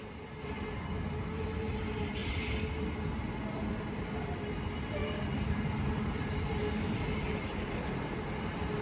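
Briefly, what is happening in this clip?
Container freight train's wagons rolling past at close range: a steady, loud rumble of wheels on rail, with thin squealing tones from the wheels held throughout.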